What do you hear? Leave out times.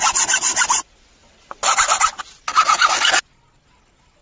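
Coconut shell being scraped and rasped by hand.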